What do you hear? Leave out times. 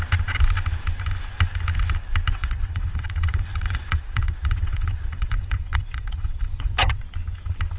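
Mountain bike riding fast over a gravel forest trail: wind rumbling on the microphone, with tyres crunching and the bike rattling over the rough surface.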